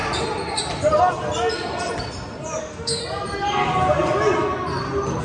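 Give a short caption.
Basketball game on a hardwood gym floor: the ball bouncing and dribbling in repeated knocks, with players and spectators calling out, echoing in a large gymnasium.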